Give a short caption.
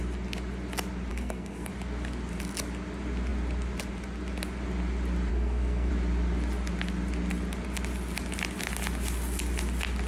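Paper and clear tape crinkling and crackling under the fingers as a small stuffed paper squishy is handled, pressed and taped.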